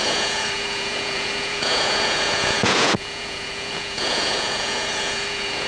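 Hiss and static from a cockpit radio recorded on the aircraft's HUD tape, with faint steady tones underneath. The hiss swells louder in stretches as the channel opens, and a short, loud burst of static comes about halfway through.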